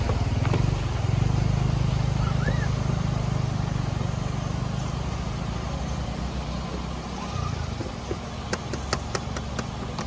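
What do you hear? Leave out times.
Low drone of a motor vehicle's engine, slowly fading as it moves away.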